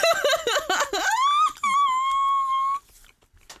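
A woman laughing in quick bursts that rise into a long, high-pitched squeal, held steady for about a second and a half before it cuts off suddenly.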